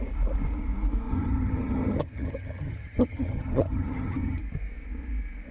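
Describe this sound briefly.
Underwater water noise picked up by a camera mounted on a speargun: a constant deep rumble of water moving past the housing.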